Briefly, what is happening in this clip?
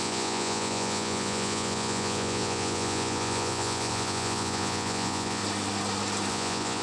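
Tractor-powered farm machine for straw and chaff running steadily at working speed: a continuous engine drone with a low hum, overlaid by the rush of chaff and dust moving through the machine.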